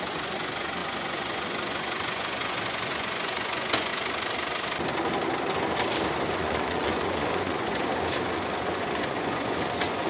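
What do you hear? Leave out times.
Grape-receiving machinery running steadily: an inclined slatted conveyor and a destemmer.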